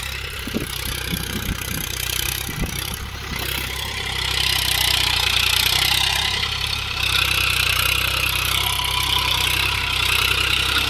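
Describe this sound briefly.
Mahindra Yuvo Tech Plus 415 DI tractor's diesel engine running steadily as it pulls a tillage implement through the field.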